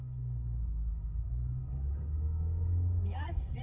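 Car driving, heard from inside the cabin: a steady low engine and road hum. A woman's voice comes in near the end.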